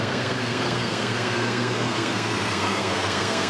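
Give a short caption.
John Deere 4030 Pro Farm pulling tractor's diesel engine running hard at full throttle under load, pulling the sled down the track with a steady, loud roar.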